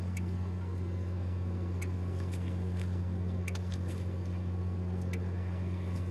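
Fishing boat's engine running steadily, a loud, even low drone. A faint tick recurs about every second and a half over it.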